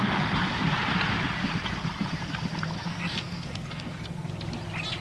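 Bushfire ambience: a rumbling hiss with crackles that fades down over the first couple of seconds. A few faint, short high crackles or chirps follow.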